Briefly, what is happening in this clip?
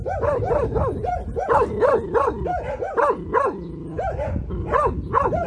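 Young Taiwan dog (Formosan mountain dog), about six months old, barking at a stranger as a guard-dog warning.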